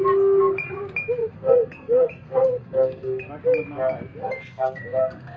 Hosingen, Luxemburg - Hosingen, nature park house, summer fair, water orchestra
Auf dem Sommer-Familienfest des Naturpark Hauses. Die Klänge des Wasserorchesters.
At the summer family fair of the nature park house. The sounds of the water orchestra.
Hosingen, Luxembourg, 5 August 2012, 14:30